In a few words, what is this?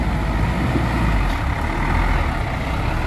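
truck engine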